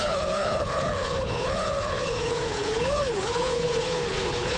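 FPV quadcopter's brushless motors whining, their pitch swooping up and down as the throttle changes, over low wind rumble.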